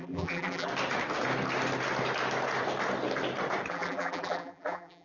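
Congregation applauding: a crowd's clapping that swells about half a second in and dies away near the end.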